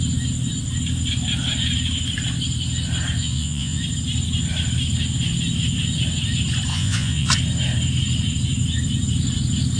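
Bare hands digging and squelching in wet mud, soft and intermittent, over a steady low rumble and a constant high hum, with one sharp click a little past the middle.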